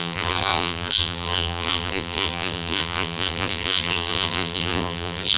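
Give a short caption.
Close-miked chewing of food in the mouth: irregular crunches, bites and wet mouth clicks.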